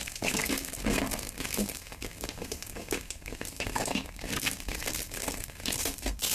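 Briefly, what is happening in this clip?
Crunchy slime being squeezed and poked by hand: dense crackling and popping clicks.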